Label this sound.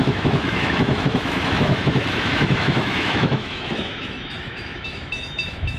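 train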